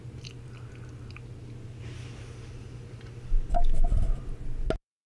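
Fingers handling a tiny plastic model part: a low hum with a few faint clicks, then louder rubbing and rumbling handling noise for about a second and a half, ending in a sharp click just before the sound cuts out to silence.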